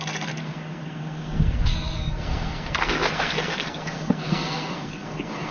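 Water sloshing and splashing against a fishing kayak, with low rumbles on the microphone and a short run of rapid clicks near the start.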